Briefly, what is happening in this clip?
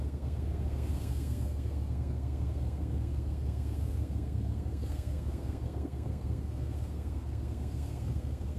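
Sakurajima car ferry's engines running with a steady low drone while under way, with wind hissing on the microphone in short gusts now and then.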